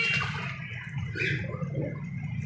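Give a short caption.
Pigeons bathing in a shallow clay water dish, splashing the water with their wings and bodies in irregular bursts.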